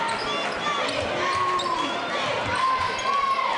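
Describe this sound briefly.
Basketball being dribbled on a hardwood gym floor.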